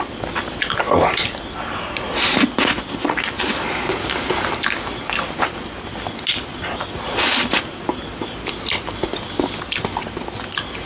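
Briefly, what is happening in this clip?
Close-miked biting and chewing of an Amul pistachio kulfi ice-cream bar: irregular short clicks and mouth sounds with quiet gaps between them.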